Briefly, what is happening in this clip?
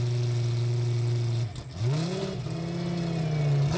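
Lamborghini Gallardo GT3 race car's V10 idling loudly. It is blipped about half a dozen times in short throttle revs that rise and drop straight back to idle.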